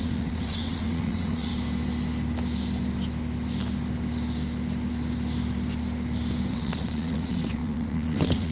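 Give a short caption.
A Swiffer Sweeper mop head being fitted with a dry cloth: faint rustling of the cloth and a few sharp plastic clicks.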